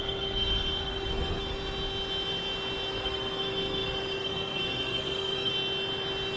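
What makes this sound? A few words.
vehicle horn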